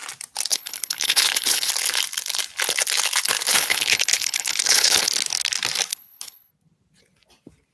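Clear plastic wrapper of a trading-card hanger pack being torn open and crinkled by hand for about six seconds, with a brief lull about two and a half seconds in.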